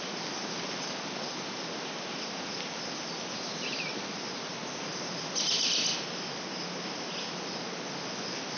forest daytime with birds and bugs 01
stood in the woods a little longer by Sharps Campground, Valentine Nebraska
birds, breeze, bugs, daytime, field-recording, forest, peaceful, stereo, wind